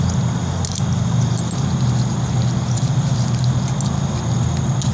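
Wood fire burning in a Bushbox XL twig stove under a pot of water coming back to a boil: a steady low rumble with scattered crackles and ticks.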